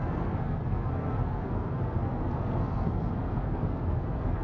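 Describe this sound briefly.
Steady road noise inside a car cruising at highway speed: a constant low rumble from the moving car.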